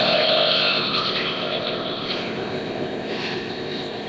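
Steady store background noise: a constant hum under an even hiss, a little louder in the first second and then easing off.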